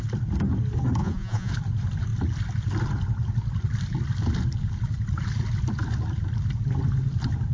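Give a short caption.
Small outrigger fishing boat's engine running at idle: a steady low drone that holds unchanged throughout.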